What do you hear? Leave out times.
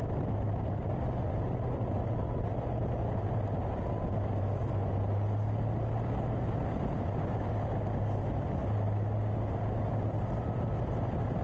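Onboard sound of a Caterham Seven 360 at speed on a race track: engine note under load and wind rushing over the open cockpit, loud and steady, with the low drone swelling and easing as the car goes through the bends.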